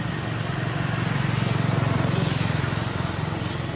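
A motor vehicle's engine hum, a low steady drone that swells to its loudest about one and a half seconds in and fades again, like a vehicle passing by.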